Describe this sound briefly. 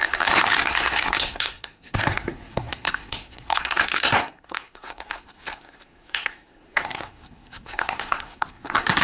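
Kinder Joy plastic egg being opened by hand: bursts of crinkling and tearing as the foil seal and plastic wrapping are pulled away, with several sharp plastic clicks and snaps as the shell halves and toy capsule are pried apart.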